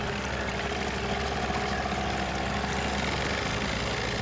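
Outboard motor of an inflatable boat idling with a steady hum, with one short click just after the start.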